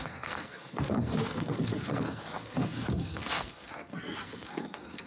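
A canoe being hauled over a fallen log: irregular knocks, bumps and scrapes of the hull and gunwales, with rustling of brush underfoot.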